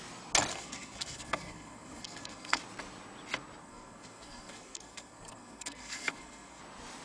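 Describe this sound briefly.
Corona Standard manual typewriter clicking and clacking as its keys and mechanism are worked.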